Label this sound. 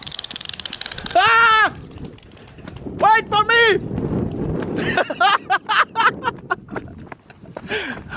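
compressed air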